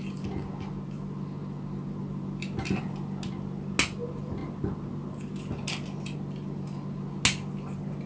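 Plastic parts of a transforming toy robot figure clicking and snapping into place as its legs and wheels are folded by hand; a few sharp clicks, the loudest about halfway through and near the end. A steady low hum runs underneath.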